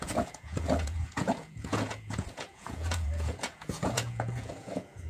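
Stiff nshima (maize porridge) being stirred and pressed in an aluminium pot on a charcoal brazier with a cooking spoon: a run of soft thuds and knocks, about one stroke a second.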